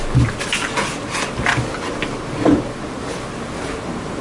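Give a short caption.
Mechanical keyboard being picked up, turned over and set down upside down on a desk mat: a few scattered knocks and clicks of the case and keys.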